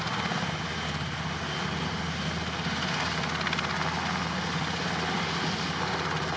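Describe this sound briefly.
NH90 twin-engine helicopter hovering just above the ground and slowly climbing away, its rotors and turbines running in a loud, steady, unchanging sound with a strong low rotor beat.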